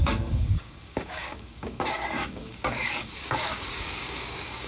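Diced vegetables scraped off a cutting board onto a hot flat-top griddle, with several sharp taps of the board or spatula. A steady sizzle builds about halfway in as they fry on the steel.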